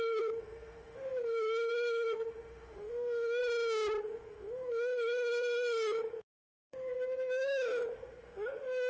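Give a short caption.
Recorded humpback whale bubble-net feeding call played back loud.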